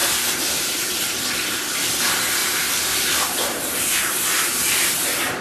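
Handheld shower head spraying water onto a cat's wet fur: a steady hiss that dips briefly near the end.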